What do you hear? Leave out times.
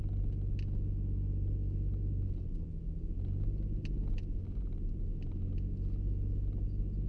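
Nissan Xterra Pro-4X's V6 engine and drivetrain running steadily as a deep rumble heard inside the cabin while the SUV drives over soft beach sand.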